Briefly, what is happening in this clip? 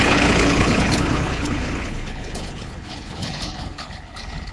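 Farmtrac 41XP tractor's diesel engine running under load as it hauls a filled trolley.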